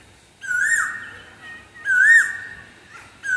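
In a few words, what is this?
bird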